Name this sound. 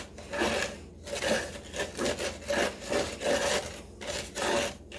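stirring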